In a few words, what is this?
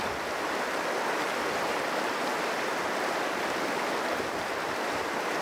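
river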